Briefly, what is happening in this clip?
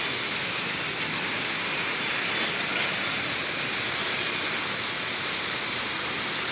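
Swollen, muddy river in flood rushing past in a steady wash of water noise.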